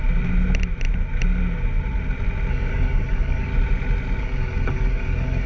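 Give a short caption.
BMW F800GS parallel-twin engine running as the bike rolls slowly on a dirt road.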